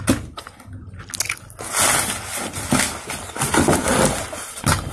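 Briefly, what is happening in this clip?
A new hard-shell trolley suitcase being handled and opened: clicks at its combination lock and zipper pulls, the zip scraping open, and the shell and fabric lining scraping and rustling.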